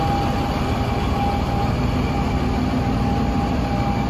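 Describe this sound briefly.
DAF LF230 box truck's diesel engine idling steadily: a low, wavering rumble with a constant high whine over it.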